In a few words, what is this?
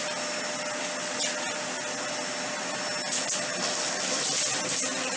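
vacuum cleaner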